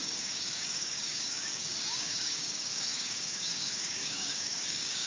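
Steady, high-pitched chorus of singing insects.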